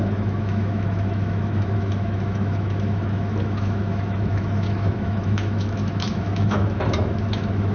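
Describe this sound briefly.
A chef's knife and lobster shell on a plastic cutting board make sharp clicks and knocks as the lobster is split and handled.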